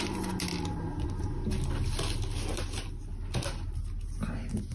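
Light clicks and taps of small tools and parts being handled during tablet disassembly, scattered irregularly, with a low falling hum fading out in the first second.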